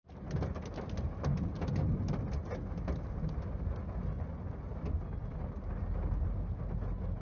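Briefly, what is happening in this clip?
Heavy rain and floodwater: a steady hiss through a series of short clips.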